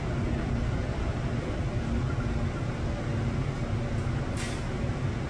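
Cabin noise of a Seoul Line 4 subway car with Mitsubishi GTO inverter drive, slowing into a station: a steady low rumble of wheels and running gear with a faint wavering hum. A short hiss comes about four and a half seconds in.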